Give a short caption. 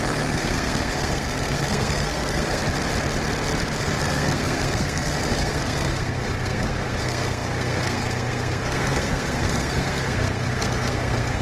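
Engine of a small off-road vehicle running steadily while driving along a gravel road.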